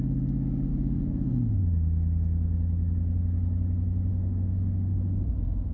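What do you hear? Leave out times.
Ford 4.6-litre V8 of a 2001 Mustang GT running on an exhaust with the cat-back section deleted (no mufflers or resonators), heard from inside the cabin.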